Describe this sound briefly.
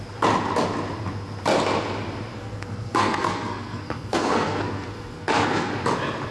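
Tennis balls struck by rackets in a rally on an indoor court.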